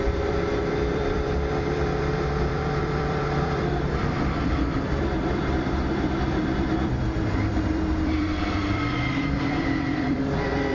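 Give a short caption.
Car engine running under way, heard from inside the cabin with road noise.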